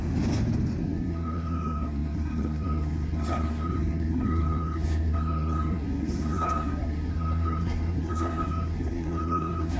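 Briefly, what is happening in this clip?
Front-loader garbage truck's diesel engine revving to drive the hydraulic arms as a dumpster is lifted over the cab, with several loud metal bangs as the bin is shaken and dumped.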